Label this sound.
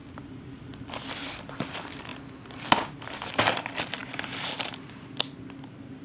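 plastic wrap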